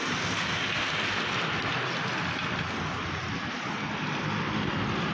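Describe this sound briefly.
Steady traffic noise on a rain-wet road, heard from a moving bicycle: a constant hiss of tyres and passing motor vehicles.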